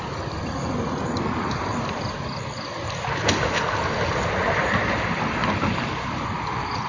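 Water sloshing and splashing as people wade waist-deep and work a hand fishing net through river water, with a single sharp click a little under three and a half seconds in.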